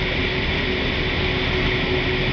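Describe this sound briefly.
A tour boat's engine hums steadily under a constant roar of the waterfall and wind.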